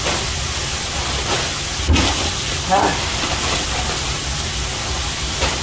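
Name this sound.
frying pan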